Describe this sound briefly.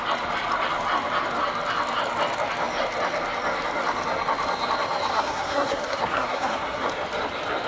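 Tinplate model trains running on metal track.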